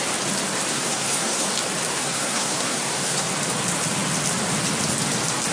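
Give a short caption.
A steady, even hiss of rain-like noise dotted with faint light ticks.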